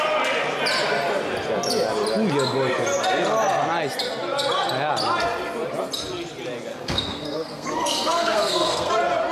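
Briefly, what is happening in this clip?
Basketball game play in a gymnasium: the ball bouncing on the wooden floor among many short knocks, under steady talk and calls from players and spectators, all echoing in the hall.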